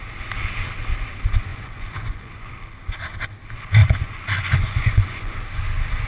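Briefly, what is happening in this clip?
Wind buffeting a helmet or bike-mounted camera's microphone and mountain bike tyres rolling fast over a gravel dirt trail, with a low rumble and the bike rattling. A few sharp knocks come as the bike hits bumps.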